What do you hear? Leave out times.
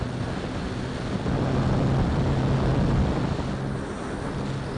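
Radio-controlled Extra 330L model plane's motor and propeller running in flight, heard from the cowl-mounted camera with heavy wind rush over the microphone. The pitch steps up and down several times with throttle changes through the manoeuvres.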